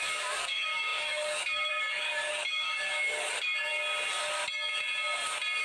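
Steam locomotive venting steam: a loud, steady hiss with a whistle-like ringing tone in it, swelling about once a second.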